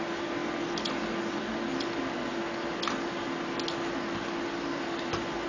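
Computer mouse clicks, about five spaced a second or so apart, some of them in quick pairs, over a steady hum and hiss.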